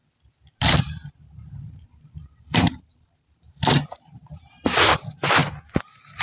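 Power-tool armatures dropped one by one into a clay stove's fire, each landing with a sharp knock: about eight knocks at uneven gaps, starting about half a second in.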